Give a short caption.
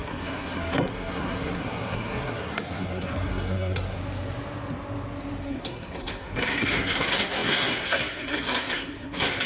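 Metal 5 mm hex key clicking and scraping in the filler plug of a Haldex coupling as the plug is worked loose.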